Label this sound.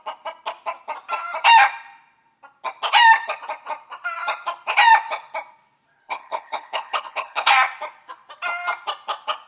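chicken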